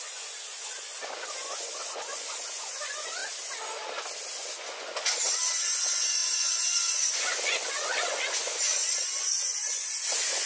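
Steady hiss of compressed air, as from a pneumatic glue spray gun used on upholstery foam. It gets louder and sharper about four and a half seconds in.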